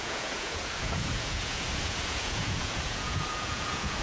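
Wind buffeting an outdoor microphone: a steady rushing hiss with irregular low rumbles.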